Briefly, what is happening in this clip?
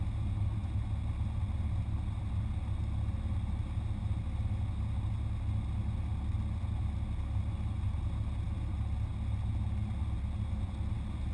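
Cessna 172 cockpit noise in a power-off glide on final approach: the engine throttled back to idle with the propeller turning, under a steady low drone and airflow rush that holds an even level throughout.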